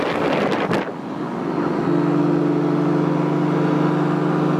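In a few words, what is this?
paramotor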